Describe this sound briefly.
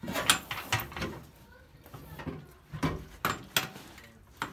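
Rusty steel fuel tank of a Volvo 240 being jiggled out from under the car, giving irregular metal clanks and scrapes as it knocks against the body and the floor jack.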